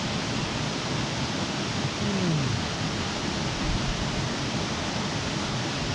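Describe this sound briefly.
Steady rushing of a small waterfall spilling into a rock pool.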